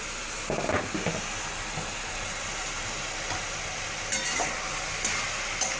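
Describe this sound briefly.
Diced potatoes with onion, ginger-garlic and tomato masala sizzling steadily in a metal kadai while a spatula stirs and scrapes the pan.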